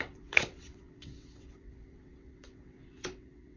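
Tarot cards being handled: a few short snaps and taps as a card is drawn from the deck and laid down, the loudest about half a second in, over a faint steady hum.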